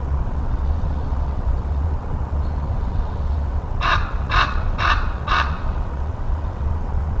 A crow crows, then a more distant jay screeches harshly before two ravens take over with their majestic croaks. This is one of my favourite bird calls, instantly recognisable. There is a softeness but these sounds carry a long distance, especially when uttered high in flight.
Deutschland, November 2021